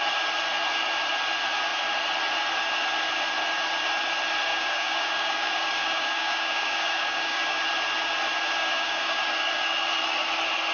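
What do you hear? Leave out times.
Paint-stripper heat gun, fitted with an old soldering iron's barrel as a narrow nozzle, running steadily as a hot air desoldering tool: the fan gives a steady hum and whine under the rush of air.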